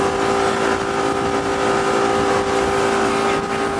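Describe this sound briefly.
Yamaha V6 200 outboard motor pushing a speedboat at steady speed, a steady drone over the rush of water and wind.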